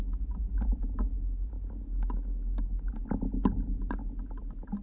Sudeikių sen., Lithuania, paracord installed
christmas eve listening to paracord installation while drinking green tea in the wood. 15 m long paracord rope tightened between two trees with contacy microphobes atached. light snow.